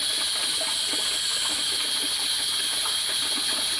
華龍巷, 魚池鄉, Nantou County - Upstream streams
Cicadas cry, Bird sounds, Small streams
Zoom H2n MS+XY